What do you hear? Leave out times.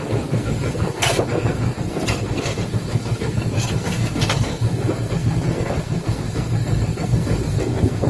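Haine-Saint-Pierre steam locomotive running along the line: a steady rush of steam hiss and running noise.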